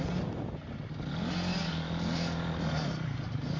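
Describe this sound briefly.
Several off-road dirt-bike engines running at low speed, with repeated blips of the throttle that make the engine note climb and fall.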